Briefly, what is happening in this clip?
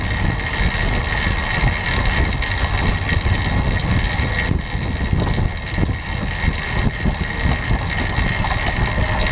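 Steady rushing noise of a track bike riding a wooden velodrome at about 25 mph, heard from a camera on the bike: wind over the microphone and tyres rolling on the boards, with a steady high hum underneath.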